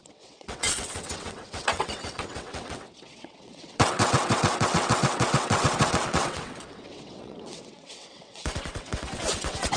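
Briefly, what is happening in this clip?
Bursts of automatic gunfire.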